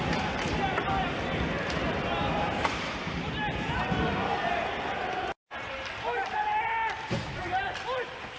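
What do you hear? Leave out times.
Ice hockey game sound from a broadcast: sticks and puck clacking on the ice amid rink noise, with faint voices.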